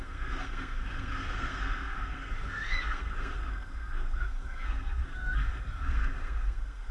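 Wind buffeting the microphone in a windstorm, a steady low rumble, with a faint steady high hum and faint wavering high-pitched calls over it.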